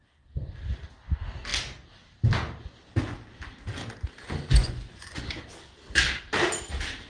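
Footsteps walking across the floor of a large hall, a step about every three-quarters of a second.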